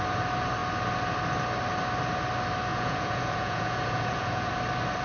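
Haas VF-2B CNC mill's spindle running at 1,000 RPM with a rotary wobble broach feeding into a brass nut, cutting a hexagonal hole: a steady machine hum and whine, with a second, higher whine joining right at the start.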